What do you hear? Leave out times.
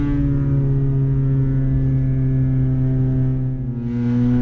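Honda Accord CD5's stock H22A Euro-R four-cylinder VTEC engine, breathing through a 4-2-1 header and 3-inch piping, heard from inside the cabin as it is driven hard. The engine note climbs and drops again and again with throttle and gear changes.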